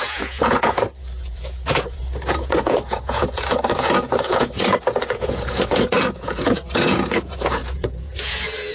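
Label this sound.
circular saw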